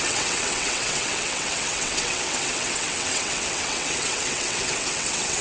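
Heavy rain falling steadily on corrugated metal roofs and the street, a dense, even hiss.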